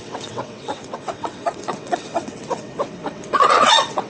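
Chickens clucking softly, many short calls in a row, with one louder call of about half a second a little under three and a half seconds in.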